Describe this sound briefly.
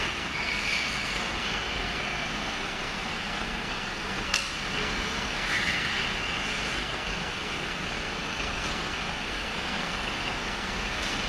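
Go-kart engines running steadily in a race on an indoor track, with a faint whine that shifts in pitch as the karts speed up and slow down.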